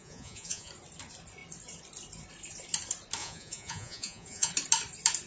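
A child eating with chopsticks: small sharp clicks and smacks, scattered at first and then coming thick and fast in the last second and a half.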